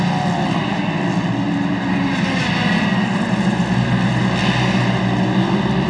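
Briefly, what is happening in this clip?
Engines of Pro Modified side-by-side UTV race cars running hard on a dirt short-course track, a steady drone whose pitch rises and falls a few times as drivers get on and off the throttle through corners.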